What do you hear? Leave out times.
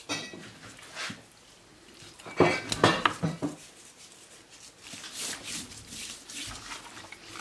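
Gloved hands rubbing and patting seasoning into the skin of a raw whole duck on a wooden cutting board: irregular soft rubbing, patting and squishing.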